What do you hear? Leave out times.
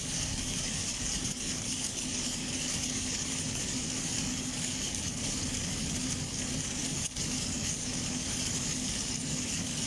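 Steady noise inside a car driving through very heavy rain: engine and tyres on the wet road, with rain on the car's body and windscreen.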